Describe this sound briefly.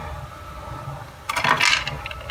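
Handling noise of a plastic-cased water-pump run capacitor and its wires being worked into the pump's terminal box: scattered sharp clicks and knocks.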